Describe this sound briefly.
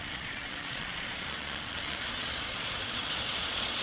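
Enola Gaye Wire Pull smoke grenade burning, a loud, steady hiss of smoke jetting out.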